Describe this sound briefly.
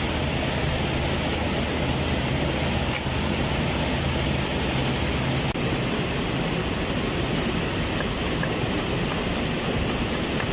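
Kitchen knife chopping fresh coriander on a wooden board.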